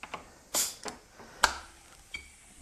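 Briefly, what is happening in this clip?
Light clicks and knocks from a VW switchable water pump's sliding shroud being worked by hand over the impeller.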